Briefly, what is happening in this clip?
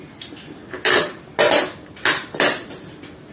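Cutlery clinking and scraping against a plate and glass dishes during a meal.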